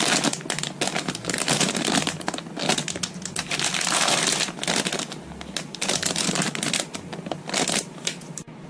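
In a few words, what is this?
plastic bag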